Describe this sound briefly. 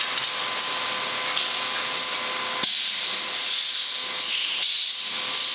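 Fryer MC-60 vertical machining center milling a metal block under flood coolant: a steady, loud hiss of coolant spray and cutting, with the spindle's steady whine.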